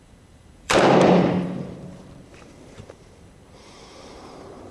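A single shot from a Springfield Armory Saint Victor .308 AR-10 rifle about a second in: a sharp crack whose report rings out and fades over about a second.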